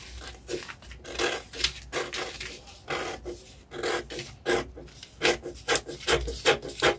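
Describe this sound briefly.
Pattern paper rustling and crinkling as the pieces are handled and cut with scissors, a string of short, irregular crackles.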